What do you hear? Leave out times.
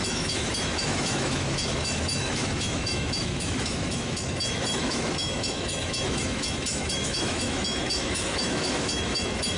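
Intermodal freight train rolling past: a steady rumble and rattle of steel wheels on rail as double-stack container cars and trailer-carrying flatcars go by.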